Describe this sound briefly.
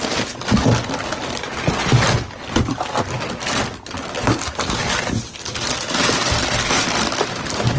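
Clear plastic wrapping around an inverter crinkling and rustling as it is pulled back by hand, with a few louder knocks as the packaging and unit shift in the cardboard box.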